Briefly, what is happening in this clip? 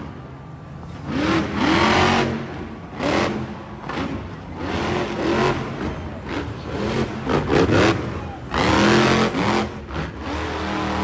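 Monster truck's supercharged V8 engine revving hard in repeated bursts, each one rising and falling in pitch as the truck wheelies.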